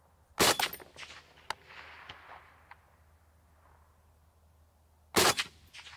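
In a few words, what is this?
rifle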